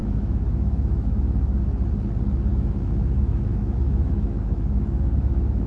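Twin radial piston engines of a C-47 'Spooky' gunship running in flight, a loud, steady, low propeller drone with a fast pulsing beat. It begins abruptly.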